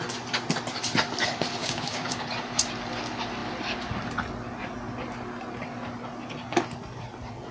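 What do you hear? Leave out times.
Two dogs play-wrestling on a hard floor: scattered clicks of claws and paws skittering, with scuffling, over a faint steady hum.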